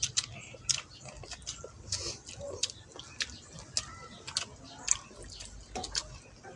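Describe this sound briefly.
Close-up chewing of spicy green papaya salad and raw leafy greens, with irregular crunches and wet mouth smacks.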